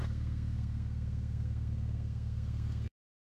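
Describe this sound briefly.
Acura RSX's 2.0-litre four-cylinder engine idling steadily.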